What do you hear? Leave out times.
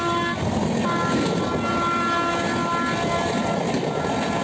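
WAP-7 electric locomotive's air horn sounding one long blast with a few brief breaks.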